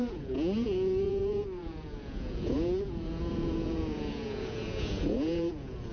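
Onboard sound of a 50cc two-stroke youth motocross bike's engine at racing speed, the revs climbing quickly and dropping again over and over as the throttle is worked through the track, with two longer steady pulls in the first half.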